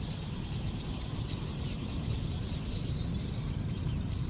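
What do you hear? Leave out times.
Many small birds chirping and twittering without pause, high-pitched calls overlapping, over a steady low rumble.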